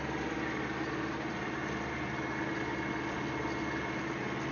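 MTZ-82 tractor's four-cylinder diesel engine running steadily under load as it pulls a disc harrow through stubble, heard from inside the cab.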